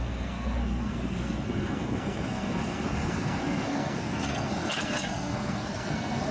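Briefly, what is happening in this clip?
Excavator's diesel engine working under load as it digs and loads dirt, its low drone swelling and easing in long cycles.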